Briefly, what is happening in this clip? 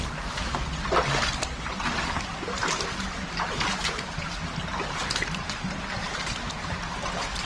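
Footsteps wading and splashing through a shallow brook, irregular splashes over the steady rush of running water.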